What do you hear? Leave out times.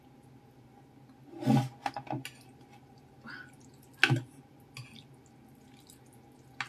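A metal fork clinking against a ceramic bowl while stirring and lifting noodles and meatballs in soup. About eight sharp clinks are scattered through it.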